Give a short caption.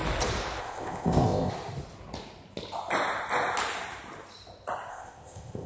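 Table tennis rallies: the celluloid ball clicks off the paddles and bounces on the table in quick succession, echoing in the sports hall.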